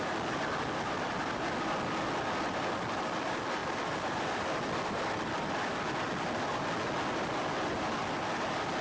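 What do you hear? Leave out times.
Hovering rescue helicopter's engine and rotor noise, heard at the open cabin door: a loud, steady rush with a faint steady whine in it.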